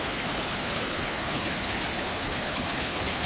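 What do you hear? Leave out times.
Turbulent white water rushing and churning through a rocky channel, a loud, steady, unbroken rush. It is water forced up from underground under pressure, which the speaker takes to be seeping through cracks from the falls.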